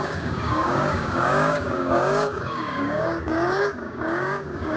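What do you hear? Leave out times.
Supercharged Ford Mustang V8 revving in the engine bay.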